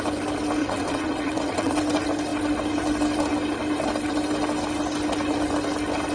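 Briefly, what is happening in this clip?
Aquarium pump running with a steady, unchanging hum over a constant bubbling and trickling of water.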